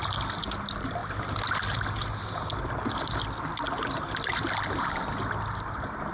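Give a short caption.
Kayak paddle strokes in calm river water: the blades dip and pull at an uneven pace.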